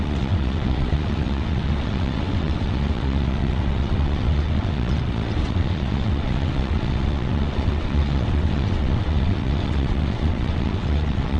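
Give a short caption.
Steady road noise of a car driving on the highway, heard inside the cabin: an even low rumble that does not change.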